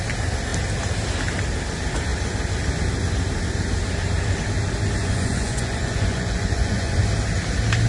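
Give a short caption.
A low engine hum over a faint steady hiss.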